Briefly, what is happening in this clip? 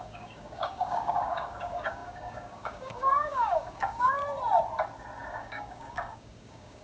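Video audio played through a tablet's small speaker.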